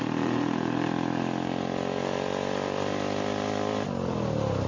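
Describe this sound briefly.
Motorcycle engine accelerating hard, its pitch climbing through each gear and dropping at each shift, again and again.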